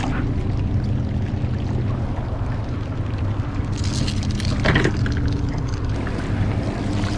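Steady low hum of an idling outboard motor, with water splashing and trickling. A brief clatter comes about four and a half seconds in.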